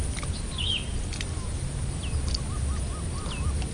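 Open-air ambience: a steady low rumble with small birds calling over it. In the second half come several short, falling chirps and a quavering, warbling whistle.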